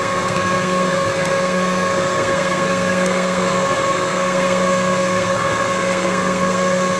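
Steady hum and whir of a running desktop PC's cooling fans, with several steady tones held through it.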